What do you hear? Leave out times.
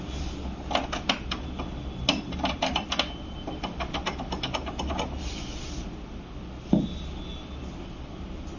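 Irregular metallic clicks and clinks of a hand tool and screws against a steel TV wall-mount bracket, as the two screws that lock the TV onto the swivel arm are driven in from below.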